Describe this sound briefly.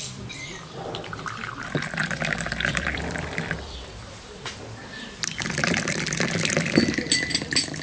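Crinkling of a plastic packet of loose black tea as tea is spooned into a porcelain teapot.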